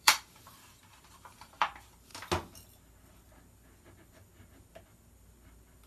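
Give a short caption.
Hard plastic and metal rifle parts being handled on a workbench: scattered clicks and knocks.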